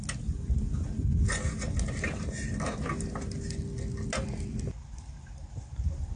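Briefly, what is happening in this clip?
Twigs crackling and popping as they burn in a small rocket stove: scattered sharp pops over a low, steady rush of the fire drawing, with a faint steady hum.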